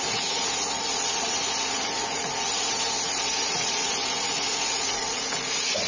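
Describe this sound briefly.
Pointed gourd pieces sizzling in hot oil while a wooden spatula stirs and scrapes them around a nonstick wok.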